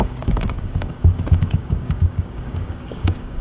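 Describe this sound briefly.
Irregular clicks, taps and low knocks of a caught fish and fishing tackle being handled aboard a bass boat, over a steady low hum.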